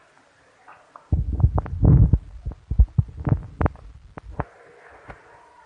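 Handling noise close to the microphone: a run of low thumps, knocks and rubbing from about one and a half to four and a half seconds in, as the open textbook and the recording phone are moved about.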